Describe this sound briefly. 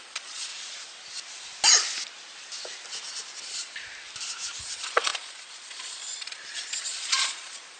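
Scattered soft rustles and small clicks of handling.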